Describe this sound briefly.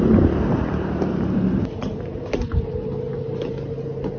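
Commuter train running.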